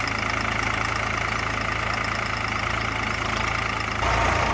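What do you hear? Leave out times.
Tractor engine running steadily under load while pulling a two-disc plough through dry field soil.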